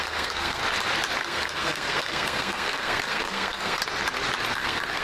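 Stadium crowd applauding: many hands clapping steadily.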